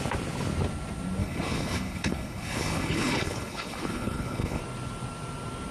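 A single sharp click a little over one and a half seconds in, an ELM327 OBD2 adapter's HS/MS CAN toggle switch being flipped to the high-speed (HS) position, among a few faint handling ticks over a quiet background with a faint steady high tone.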